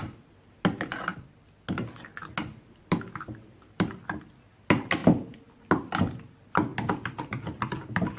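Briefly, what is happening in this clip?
Silicone spatula stirring eggs into thick melted-chocolate batter in a glass bowl, knocking and scraping against the glass in irregular clusters of clicks and taps.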